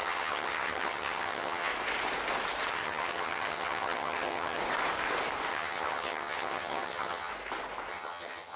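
Small seated audience applauding: a dense patter of many hands clapping that fades away near the end.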